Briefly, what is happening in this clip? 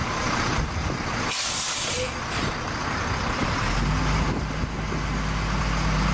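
1995 GMC TopKick dump truck's Caterpillar 3116 six-cylinder turbo diesel running.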